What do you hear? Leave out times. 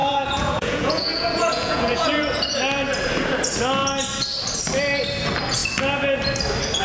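Live basketball game sound in a gymnasium: a ball dribbling and bouncing on the court floor among players' indistinct shouts and calls.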